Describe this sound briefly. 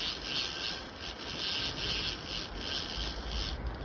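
Rubbing and rustling noise close to the microphone.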